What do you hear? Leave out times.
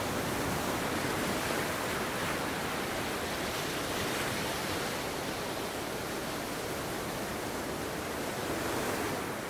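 Pacific Ocean surf breaking and washing ashore.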